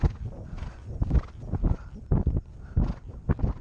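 A horse's hoofbeats on turf at a canter: clusters of dull strikes, one stride about every half second.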